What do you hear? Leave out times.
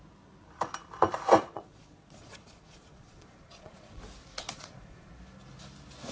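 Handling noises: a few light knocks and clicks.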